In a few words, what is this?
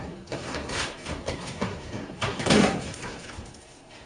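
cordless drill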